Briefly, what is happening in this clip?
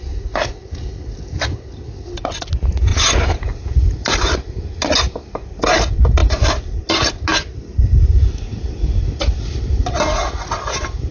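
Metal utensils clinking and scraping against a cooking pot or dishes in irregular sharp strikes, some ringing briefly.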